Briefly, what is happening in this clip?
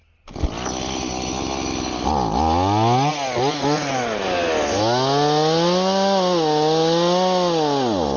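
Stihl MS170 two-stroke chainsaw running, its engine speed repeatedly sagging almost to a stall and picking back up.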